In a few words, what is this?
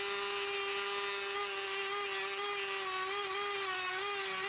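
rotary tool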